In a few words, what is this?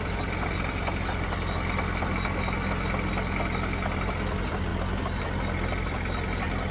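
bulldozer engine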